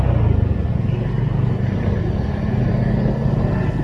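A road vehicle's engine running steadily while driving, a low even hum with road noise.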